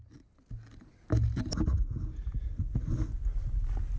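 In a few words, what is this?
wind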